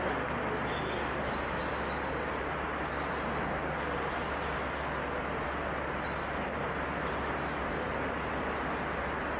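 Steady outdoor background noise, an even low rumble and hiss, with small birds chirping briefly now and then.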